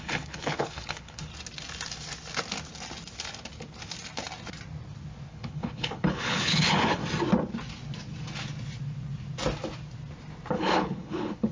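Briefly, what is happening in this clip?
Plastic shrink-wrap on a pack of stretched canvases crinkling and rustling as it is peeled off, with scattered knocks and taps as the wooden-framed canvases are handled.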